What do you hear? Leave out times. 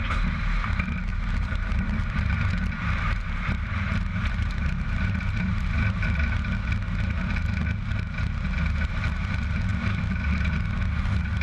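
Steady low rumble of a heavy wide trailer rolling along an asphalt road: tyre and road noise heard from right beside the trailer's wheels.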